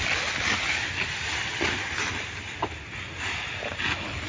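Dry, ripe rice stalks rustling and swishing irregularly in a paddy field during hand harvesting, with one sharp click about three seconds in.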